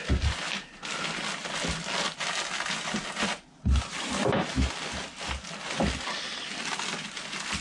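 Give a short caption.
Fiberglass insulation and its plastic covering crinkling and rustling as it is wrapped by hand around a metal dryer vent. A few knocks and thumps come through.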